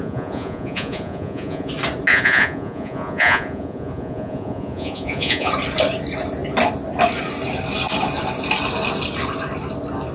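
Pineapple juice poured from a plastic bottle into a glass, a faint splashing trickle with small clinks, most likely from ice in the glass, from about five seconds in until near the end. A few sharp clicks come before it, about two and three seconds in.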